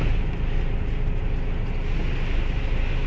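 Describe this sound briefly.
Steady low rumble of a car, heard from inside the cabin.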